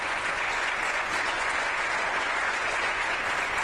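Audience applauding steadily after a lecture ends.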